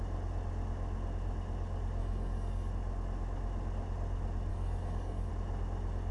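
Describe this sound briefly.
Cruise boat's engine running with a steady low drone, heard from inside the cabin.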